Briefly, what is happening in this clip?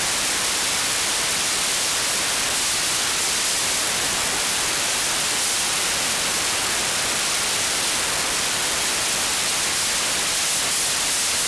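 Loud, steady static hiss that does not change, strongest in the high range. It covers any street sound, like recording noise from the camera's audio.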